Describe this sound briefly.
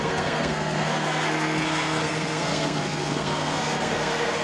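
Gyroplane flying overhead: its engine and propeller make a steady drone with a buzzing tone, the pitch sliding gently up and down as it banks and passes.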